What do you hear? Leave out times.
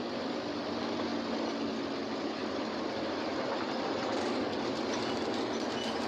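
Steady running noise of a moving vehicle.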